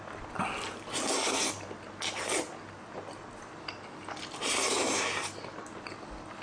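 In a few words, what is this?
slurping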